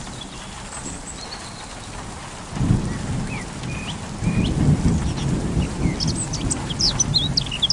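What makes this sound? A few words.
thunderstorm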